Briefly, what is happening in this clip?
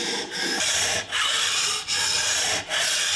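Steel kitchen knife blade sliding back and forth across the coarse 1000-grit side of a water-soaked combination whetstone, held at about 15° by a clip-on angle guide. Each stroke is a scraping hiss, in a steady run of repeated strokes with short breaks between them.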